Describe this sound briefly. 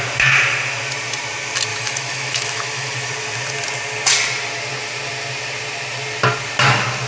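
Eggs being cracked against an aluminium idli plate and emptied into its greased cups.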